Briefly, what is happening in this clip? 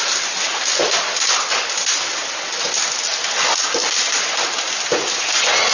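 Footsteps scuffing and tapping on the rocky floor of a cave: irregular clicks and soft scrapes at an uneven pace.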